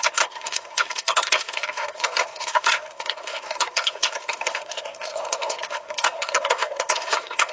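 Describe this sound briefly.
Plastic grille of a 2017 Toyota Tundra being worked into place against the bumper and headlight housings: a quick run of clicks and knocks.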